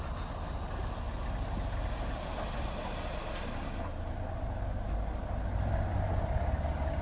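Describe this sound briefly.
Heavy diesel earthmoving machinery, bulldozers and dump trucks, running steadily with a deep low rumble.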